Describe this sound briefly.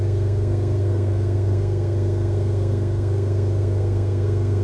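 Steady low hum inside a Kintetsu 3200 series electric train standing at a station before departure, from its running onboard equipment, with a few faint clicks.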